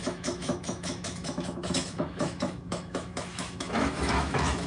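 Metal spoon stirring honey mustard dressing in a mixing bowl, clicking and scraping against the bowl's sides in quick, rapid strokes, a little louder about four seconds in.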